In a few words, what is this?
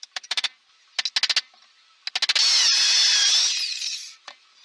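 power drill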